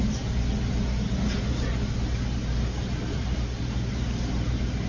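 A steady low mechanical hum running at an even level, with a few faint ticks.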